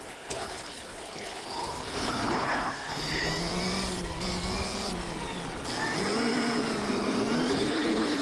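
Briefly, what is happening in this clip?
Stark Varg electric dirt bike's motor whining under hard throttle during a rolling burnout, the rear tyre spinning on the surface.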